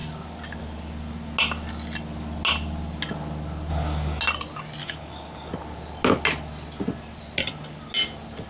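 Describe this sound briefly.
Metal spoon clinking and scraping against a ceramic bowl and plate as scrambled eggs are scooped out onto rice: about a dozen sharp, irregular clinks.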